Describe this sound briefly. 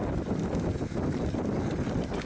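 Mountain bike ridden fast down a dry dirt singletrack.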